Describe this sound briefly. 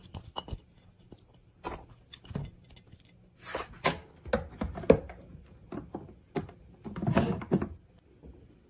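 Irregular knocks, thuds and rustles of a whole green onion stalk and onion halves being laid into the metal inner pot of an electric pressure cooker.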